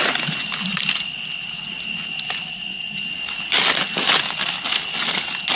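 Dry leaf litter crunching and rustling underfoot in a few short bursts, the loudest two in the second half, over a steady high-pitched tone.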